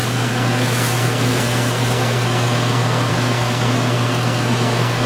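Steady low machine hum with an even rushing noise over it, from running laboratory equipment.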